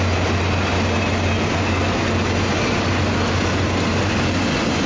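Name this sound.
passenger train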